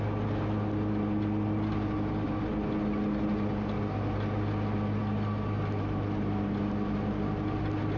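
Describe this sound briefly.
Hustler FasTrak SDX zero-turn mower's engine running under way.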